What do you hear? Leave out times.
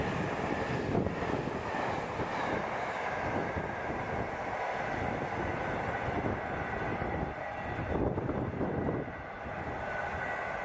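A train running past on the line.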